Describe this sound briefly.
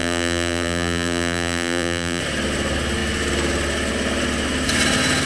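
Bandsaw switched on.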